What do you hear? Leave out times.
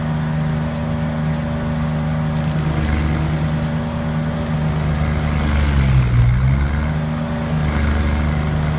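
Stump grinder's engine running steadily at high speed while its cutter wheel grinds into a tree stump.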